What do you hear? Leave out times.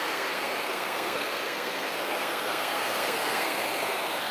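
Oxy-fuel cutting torch hissing steadily as it blows through a seized ball-joint nut and cotter pin on a steering knuckle.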